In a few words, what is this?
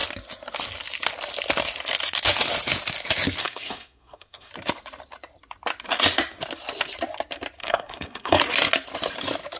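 plastic wrapping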